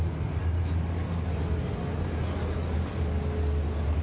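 Loud, steady low rumble of outdoor street noise, with wind buffeting the handheld microphone while walking.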